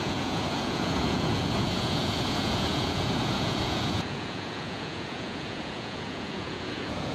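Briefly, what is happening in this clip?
Steady wash of ocean surf mixed with wind, swelling and easing.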